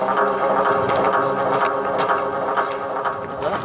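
A motor running steadily: a drone of several evenly spaced held tones, with a few light clicks over it.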